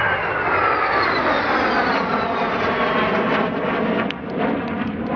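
Jet engine roar from a JAS 39 Gripen and a Saab 32 Lansen flying past together in formation, a Volvo RM12 turbofan and an RM6 turbojet. A whine in the roar falls steadily in pitch as they pass.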